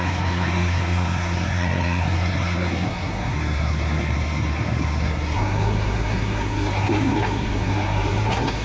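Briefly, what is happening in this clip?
JCB 3DX backhoe loader's diesel engine running under working load, its note stepping up and down as the digging hydraulics work.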